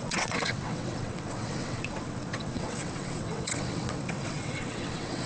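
Handling of a float rod and reel: a short crunchy rattle of clicks about half a second in, then a single sharp click about three and a half seconds in and another near the end, over a steady low outdoor hiss.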